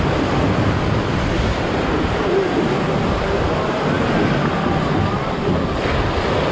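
Whitewater rapids rushing and splashing steadily around a river-ride raft, with wind buffeting the microphone.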